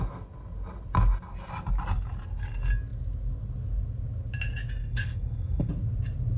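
A metal spoon clinks and scrapes against a ceramic plate and the rim of a steel pan as fish steaks are pushed off into the broth, the sharpest knock about a second in. About four and a half seconds in, the plate and spoon are set down on the counter with a cluster of ringing clinks, over a steady low rumble.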